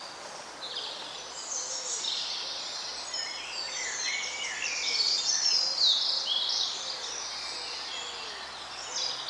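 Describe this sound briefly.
Woodland birdsong.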